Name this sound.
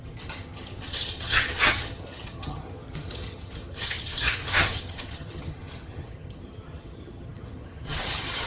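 foil wrapper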